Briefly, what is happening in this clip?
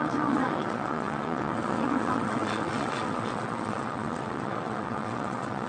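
Route bus's engine and tyre noise heard inside the cabin while the bus drives along at steady speed: a steady hum with road rumble underneath.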